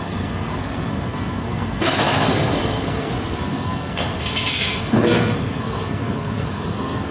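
Hunter wheel balancer's hood being swung down over the wheel: a sudden sliding rush about two seconds in that fades over a second, then a sharp click and a loud knock a few seconds later, over a faint steady hum.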